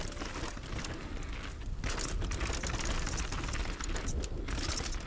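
Mountain bike descending a rough dirt trail at speed: tyres crunching over loose dirt, rocks and roots, with constant rattling and knocking from the bike over the bumps and wind rush on the camera's microphone.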